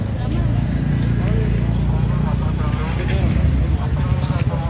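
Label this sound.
scooter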